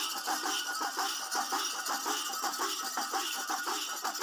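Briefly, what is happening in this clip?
Ilathalam, large brass hand cymbals, clashed in a fast steady rhythm by a group of temple players, their ringing layered over a lower repeating beat.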